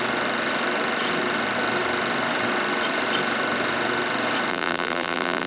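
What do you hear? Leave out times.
A film projector running: a steady mechanical whir and clatter with a constant thin hum.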